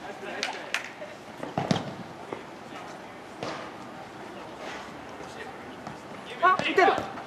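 Futsal play on an outdoor court: players' calls in the background, sharp knocks of the ball being kicked, and a short burst of shouting near the end.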